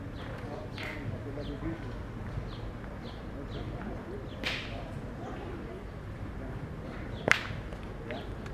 Le, Av. du Grand Port, Aix-les-Bains, France - Boulistes
Les joueurs de pétanque sous les platanes au Grand Port. ça roule ça s'entrechoque ça discute de la partie...